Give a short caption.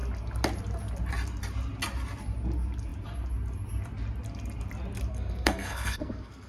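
A steel ladle scooping thin besan gravy in a metal kadhai, the liquid dripping and pouring back off the ladle, with a few light clinks of the ladle against the pan. A low steady hum runs underneath.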